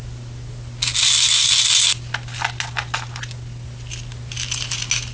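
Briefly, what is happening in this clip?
Crinkling, tearing handling noise.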